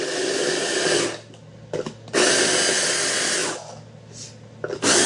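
Electric mini food chopper whirring in short pulses as it minces garlic cloves: it runs until just over half a second in, starts again about two seconds in for over a second, and starts once more near the end. Short clicks fall in the pauses.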